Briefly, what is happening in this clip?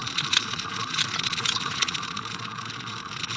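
Bicycle rolling along a snow-covered path.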